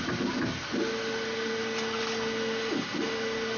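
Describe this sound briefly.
Stepper motors of a Bambu Lab H2C 3D printer whining at steady pitches while it runs its initial calibration.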